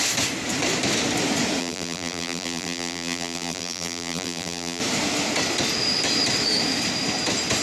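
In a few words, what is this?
train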